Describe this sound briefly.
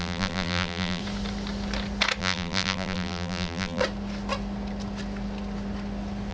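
Broth simmering and bubbling in an electric hot pot over a steady hum.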